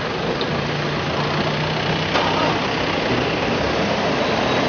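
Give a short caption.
A vehicle engine idling steadily, with two faint clicks.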